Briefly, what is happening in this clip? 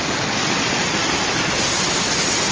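Rainbow Falls, a mountain waterfall, giving a loud, steady rush of falling and splashing water with no breaks.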